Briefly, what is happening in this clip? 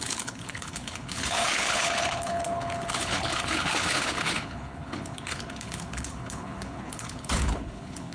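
Plastic shopping bag and foil packets of gumballs rustling and crinkling in several bursts.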